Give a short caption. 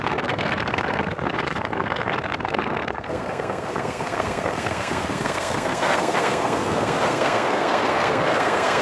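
Heavy trucks driving past close by, one after another.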